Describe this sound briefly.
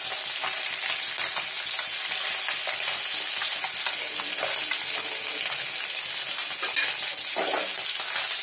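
Small whole fish frying in mustard oil in a nonstick pan over a high gas flame: a steady sizzle.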